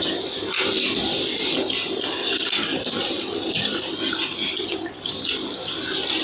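Metal spoons scraping and clicking against steel plates as two people eat rice, with chewing; a few sharper clinks stand out, the loudest about two and a half seconds in.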